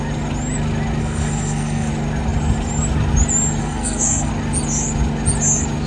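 Steady low engine hum with a low rumble underneath. Short high bird chirps come through it, three louder ones in the second half.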